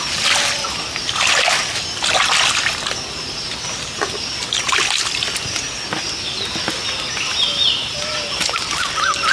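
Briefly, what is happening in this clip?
Hands sloshing and slapping through wet mud and shallow muddy water while groping for fish.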